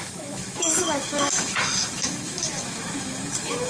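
Background chatter of several people with a handful of sharp clinks, like glass or metal lab equipment being knocked or set down.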